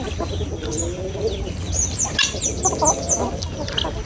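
Free-range desi chickens clucking quietly, with a quick run of short, high, falling chirps around the middle. A single sharp click, the loudest sound, comes about two and a half seconds in.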